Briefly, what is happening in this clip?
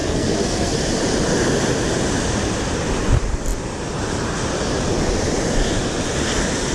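Surf breaking and washing up the beach, with wind buffeting the microphone and a few brief thumps.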